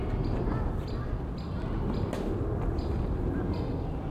London Borough of Hammersmith and Fulham, Greater London, UK - Railings
Binaural recording of the railings surrounding the tennis court at Brook Green Park, London.